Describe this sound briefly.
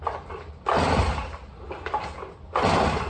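Recoil starter of a Stihl cutoff saw being pulled again and again, about ten rasping pulls in two runs with a short pause between, the two-stroke engine not catching between them.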